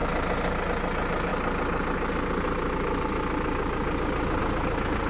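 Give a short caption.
Zetor Forterra HD 150 tractor's diesel engine idling steadily.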